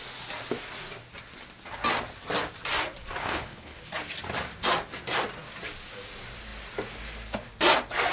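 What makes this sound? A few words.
plastering trowel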